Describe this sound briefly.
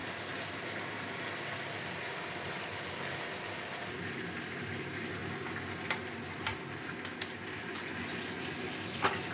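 Chicken pieces frying in hot oil in a nonstick kadai, turned with a wooden spatula: a steady sizzle throughout.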